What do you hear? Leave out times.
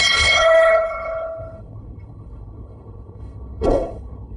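Two short knocks.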